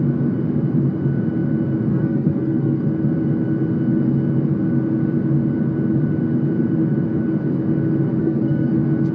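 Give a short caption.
Boeing 737-900ER cabin noise during the climb after takeoff, heard at a window seat over the wing: the CFM56-7B engines' steady drone mixed with airflow rumble, with a few steady whining tones on top.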